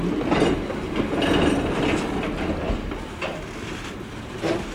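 Passenger railroad coach rolling slowly along the track: a steady rumble of steel wheels with irregular clunks as they pass over rail joints.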